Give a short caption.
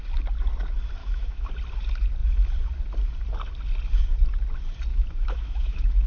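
Sit-on-top kayak being paddled: water splashing and dripping off the paddle blades in irregular small splashes and ticks, over a steady low rumble.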